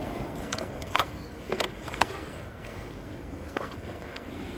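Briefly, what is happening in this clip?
Mason's trowel scraping mortar and knocking against a bucket and hollow ceramic bricks, in irregular short clicks and scrapes.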